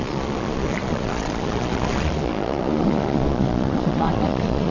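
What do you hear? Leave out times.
Steady rushing and sloshing of water as a large fine-mesh shrimp net is pushed through shallow river water along the bank.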